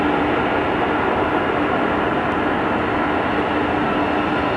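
Four Pratt & Whitney PW4000 turbofans of a Boeing 747-400LCF Dreamlifter running at low taxi power while the jet turns to line up: a steady jet-engine rush with a few steady whining tones.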